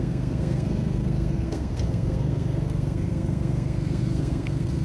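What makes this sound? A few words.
vehicle engine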